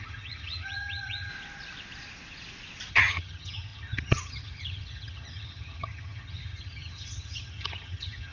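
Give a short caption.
Wild birds calling faintly in several bursts of quick chirps and trills.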